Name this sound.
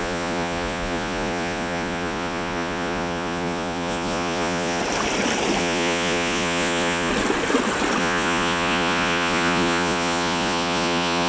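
creek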